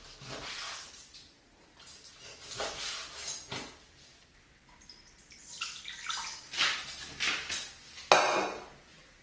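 Kitchen knife cutting raw chicken on a wooden board, several separate strokes. About five and a half seconds in, dashi is poured into a nonstick pan with splashy water sounds, and a louder splash near the end is the loudest sound.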